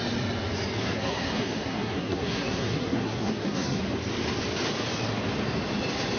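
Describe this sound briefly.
A BNSF double-stack container train passing close at speed: a loud, steady rumble and rattle of wheels on rail and container cars, with clicks from the rail joints and faint wavering squeal from the wheels.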